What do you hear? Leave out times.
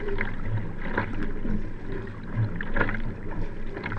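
Sprint kayak under racing pace: water rushing along the hull and the paddle blades splashing in and out in a steady, rapid stroke rhythm, heard from a camera on the rear deck.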